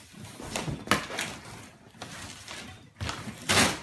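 Cardboard box flaps and plastic-wrapped bicycle rims rustling and scraping in a series of separate strokes as the rims are lifted out of the box, loudest near the end.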